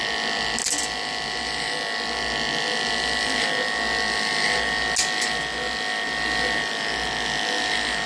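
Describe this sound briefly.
Electric animal hair clippers running steadily while shaving a dog's abdomen before spay surgery.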